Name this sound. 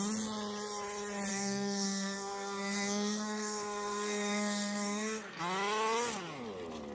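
RC car engine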